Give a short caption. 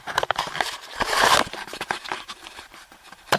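Handling noise on an action camera's own microphone: irregular scraping, rustling and sharp clicks as the camera rubs against skin and clothing while it is moved and fitted.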